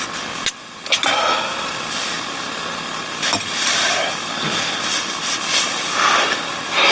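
Metal utensils clicking against an aluminium bowl and pot as hotpot is ladled out and eaten with chopsticks, over the steady hiss of a camping gas stove. A short louder rush of noise comes near the end.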